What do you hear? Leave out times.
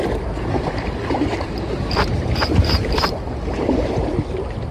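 Wind buffeting the microphone over the sound of small waves on the open sea.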